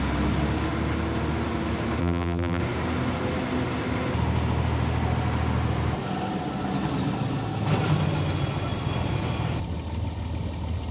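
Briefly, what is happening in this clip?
Kuldeep 932 combine harvester's diesel engine running steadily while its unloading auger pours threshed wheat into a tractor trolley.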